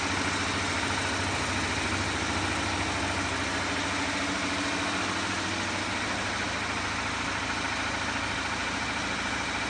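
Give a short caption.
DAVY MF-50 mini CNG compressor running loaded with its cooling fan on, a steady mechanical hum.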